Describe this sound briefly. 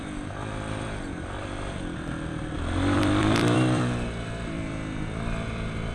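Enduro dirt bike engine revving as it rides a rough gravel track, the engine note rising and falling repeatedly with throttle and gear changes.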